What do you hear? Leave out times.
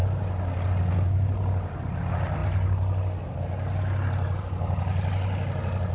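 Cigarette racing powerboat's engines running hard with a deep, steady rumble, over a high whine that slowly falls in pitch.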